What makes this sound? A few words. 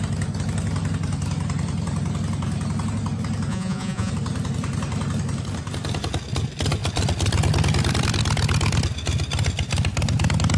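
motorcycle engine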